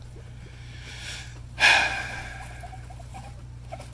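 A single breathy sigh about two seconds in, sudden and fading out over about a second; the rest is a low steady background hum.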